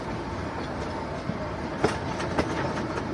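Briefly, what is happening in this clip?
Kangra Valley Railway narrow-gauge passenger train running along the track, heard from an open coach window: a steady rumble of wheels on rail with irregular sharp clacks as the wheels pass over rail joints.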